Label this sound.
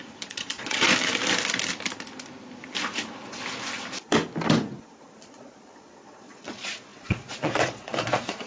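knife chopping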